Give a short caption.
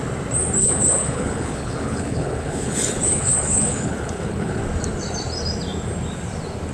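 A small bird calling.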